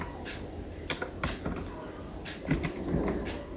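A few scattered key presses on a computer keyboard during text editing: soft separate clicks, with a sharper double click near the end.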